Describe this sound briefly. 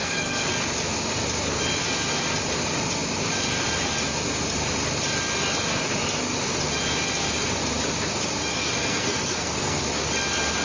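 Polygraph hook-thread book sewing machine running steadily: a continuous mechanical clatter with a regular repeating beat from its sewing cycle.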